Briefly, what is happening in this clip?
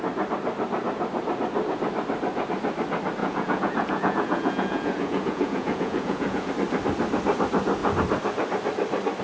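Steam-hauled passenger coaches rolling past, wheels clicking over the rail joints amid steam hiss.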